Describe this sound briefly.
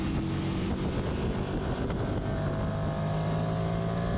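Ducati Monster 659's air-cooled V-twin engine at track speed, recorded on the bike.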